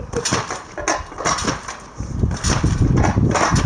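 A small stunt bike bouncing on a trampoline: a rapid series of knocks and rattles as its wheels and frame hit the mat, with a low rumble joining in about halfway through.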